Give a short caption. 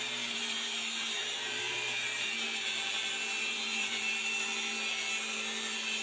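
Homemade cutter machine, an electric cutter motor mounted in a wooden box under a metal table, running steadily with its blade whining while wood is pushed through.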